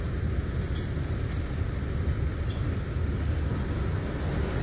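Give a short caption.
Freight train cars rolling past on the rails: a steady, low, unbroken noise of wheels and cars that neither builds nor fades.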